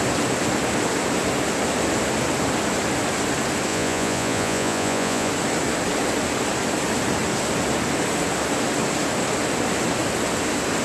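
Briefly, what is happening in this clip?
Monsoon rain falling steadily, a dense, even hiss with no thunder or single drops standing out.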